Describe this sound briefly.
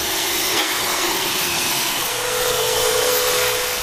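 Handheld electric fogger running, its motor blowing a steady hiss of decontamination mist with a thin high whine.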